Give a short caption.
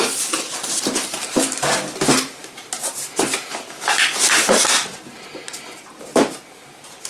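Cardboard box packaging being handled and opened.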